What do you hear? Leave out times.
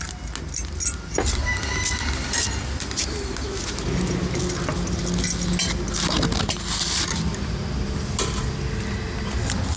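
Scattered light clicks, scrapes and clinks of hand food preparation, knife on potato and steel bowls, over a steady low rumble.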